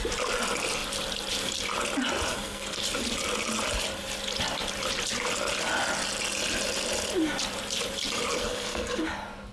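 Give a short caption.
Tap running into a sink with water splashing as a face is washed.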